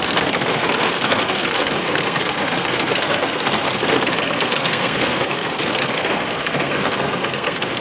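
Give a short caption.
Steady rain falling: a dense, even wash of many small drop impacts, holding at a constant level.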